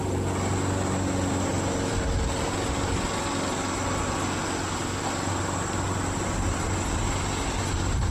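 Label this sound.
room tone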